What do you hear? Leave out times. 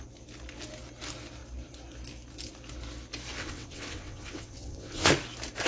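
Plastic courier mailer bag crinkling and tearing as it is pulled open by hand.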